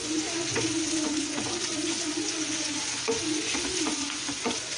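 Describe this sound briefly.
Chopped onion, green chilli and capsicum sizzling in hot oil in a frying pan as they are sautéed, stirred with a wooden spatula. Scattered clicks and scrapes of the spatula on the pan.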